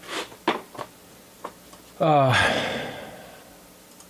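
A man sighing aloud once, about halfway through: a low voice sound falling in pitch that trails off into a fading breath. A few faint clicks come before it.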